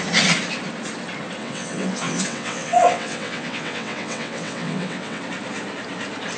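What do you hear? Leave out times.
Husky puppies and an adult husky playing together, with steady dog panting and a few short sharp noises.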